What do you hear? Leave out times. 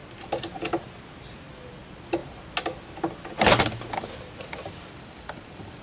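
A white barbary dove (puter) moving about in a bamboo cage: scattered light clicks and taps.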